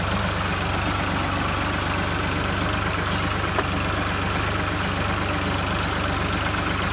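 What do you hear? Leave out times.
Ford tractor's diesel engine running steadily, heard from the driver's seat close to the engine.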